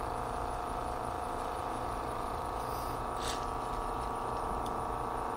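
Capstan motor of a Pioneer CT-50R cassette deck running, a steady whine of several tones that is real noisy even with a little lubricant just applied; the owner suspects a dry or worn bearing inside the motor.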